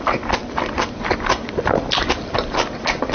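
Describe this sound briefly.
A person chewing and crunching food.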